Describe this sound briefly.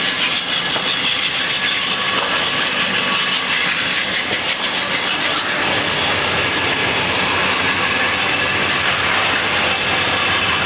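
Four-blade horizontal batten-slicing machine running steadily while it saws a timber beam fed through by spiked rollers. Its motors and blades give an even, loud whine over a hiss.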